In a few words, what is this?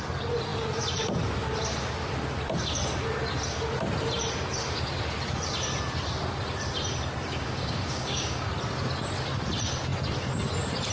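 mallet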